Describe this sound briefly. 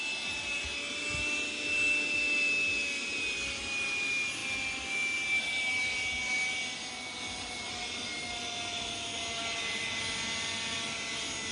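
Handheld car vacuum running as its nozzle works over a carpeted floor mat: a motor whine over the rush of suction air. The whine's pitch slowly falls.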